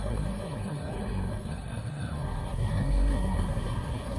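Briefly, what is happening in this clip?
Land Rover LR4's engine running low and steady on an off-road trail.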